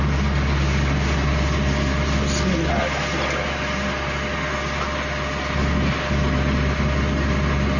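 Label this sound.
hum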